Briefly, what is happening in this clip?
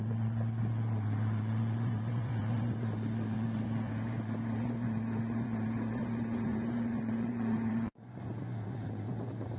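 Diesel engine of a rice combine harvester running at steady speed, a constant low drone.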